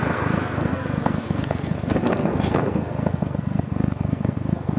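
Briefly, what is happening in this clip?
2002 VW GTI's 1.8-litre turbo four-cylinder running at low revs through a 3-inch turboback exhaust with a high-flow cat: a rapid, low pulsing exhaust note.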